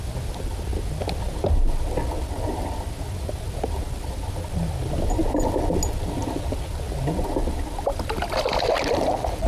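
Scattered knocks and clicks of fishing gear handled on a plastic kayak over a low rumble of water against the hull. A short splash beside the kayak about eight and a half seconds in.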